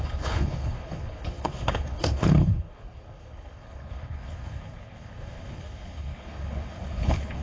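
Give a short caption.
A few knocks.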